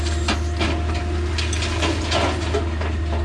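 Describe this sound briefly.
Kobelco excavator's diesel engine running steadily under load, heard from inside the cab, with hydraulic whine rising and falling as the boom and bucket move. Scattered clanks and scrapes come from the bucket working broken concrete and dirt.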